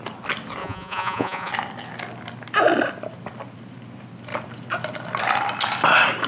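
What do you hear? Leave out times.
Close-miked eating sounds: quiet, intermittent chewing with small clicks and smacks of the mouth.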